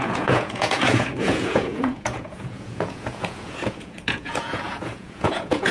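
Plastic toy packaging crinkling and crackling as it is handled and cut with scissors to free a doll, with scattered sharp clicks and snips, the loudest about half a second in.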